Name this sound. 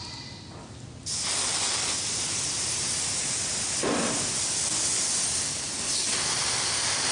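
water hose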